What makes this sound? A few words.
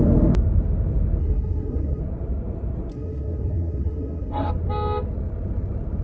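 car horn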